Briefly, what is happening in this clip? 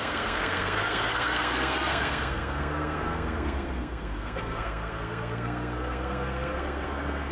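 A road vehicle's engine running with a steady low rumble and a pitch that slowly rises and falls.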